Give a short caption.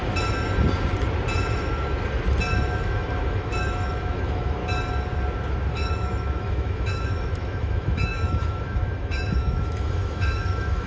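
Passenger train hauled by a Pennsylvania E8A diesel locomotive rolling past.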